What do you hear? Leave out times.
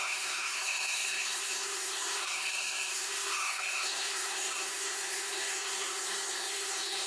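Handheld rotary tool with a sanding drum grinding the inside of a wooden gear ring. Its motor whine wavers up and down in pitch as the drum bears on the wood.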